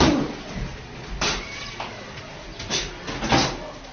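Padded strikes landing in kickboxing sparring: four dull thuds, the loudest right at the start, then about one and a half, three and three and a half seconds in.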